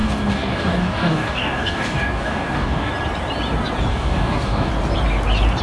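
Outdoor ambience with birds chirping briefly now and then over a steady background noise, and a low rumble that grows stronger about halfway through.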